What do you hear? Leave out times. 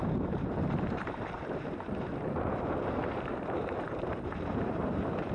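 Wind buffeting the microphone on a moving electric mountain bike, mixed with the crunch and rattle of its tyres rolling over a rough gravel wash.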